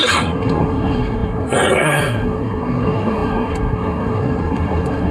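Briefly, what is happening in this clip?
Steady road and engine noise heard from inside a moving vehicle's cabin.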